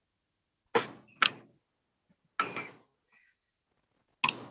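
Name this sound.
computer mouse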